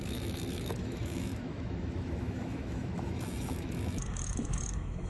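Steady rushing of fast river water through whitewater rapids.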